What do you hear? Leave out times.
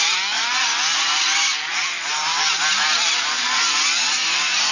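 Several radio-controlled off-road racing buggies' small engines buzzing at high revs, their pitches rising and falling as they rev up and back off. Several engines overlap throughout.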